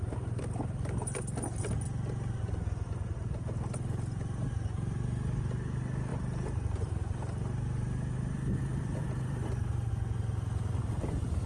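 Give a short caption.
Motorcycle engine running while being ridden, its pitch rising and falling with the throttle.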